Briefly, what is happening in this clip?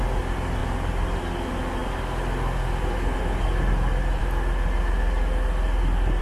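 TransPennine Express Class 185 diesel multiple unit pulling into the platform, its diesel engines running with a steady low rumble that grows louder as the train draws alongside.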